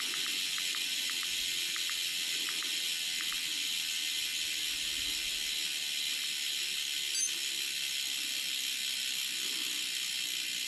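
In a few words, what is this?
clicks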